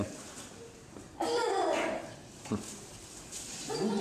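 A short voice exclamation with a falling pitch about one and a half seconds in, from someone watching, plus two light knocks, one near the start and one past the middle.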